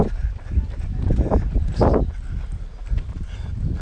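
Wind buffeting a handheld camera's microphone as it is carried by a running marathon runner, with a few irregular thumps and knocks from the jostled camera and his stride.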